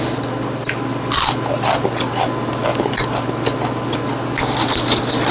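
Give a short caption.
Close-up chewing and crunching of dried pollack (meoktae) snacks, a string of short crisp bites and chews.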